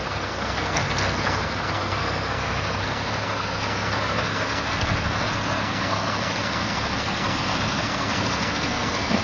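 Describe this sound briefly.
Tractor-mounted, PTO-driven Yapel DG-140 reaper-binder working through standing grain: the tractor engine and the machine's cutter bar and binder run with a steady, dense mechanical noise.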